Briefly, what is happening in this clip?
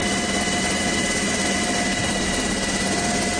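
MH-60R Seahawk helicopter turbine engines running: a steady, loud whooshing noise carrying several high whining tones, whose pitches shift a few times.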